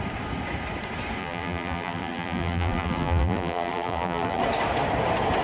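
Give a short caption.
Rotterdam metro train running past on the rails through a level crossing.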